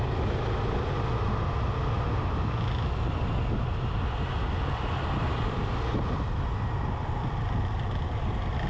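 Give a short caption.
Motorcycle riding through city traffic: steady engine and road noise with a heavy low rumble and no sharp events.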